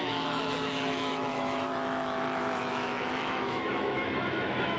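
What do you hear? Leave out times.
Racing powerboat engines running steadily, a continuous loud drone whose pitch drifts slowly up and down.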